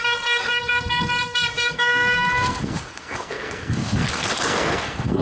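Handheld air horn blasting one long steady note for about three seconds, followed by loud rustling and wind noise on the microphone while running.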